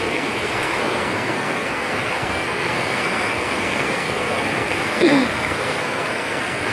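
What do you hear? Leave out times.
Steady rushing of a fast-flowing, flooded river.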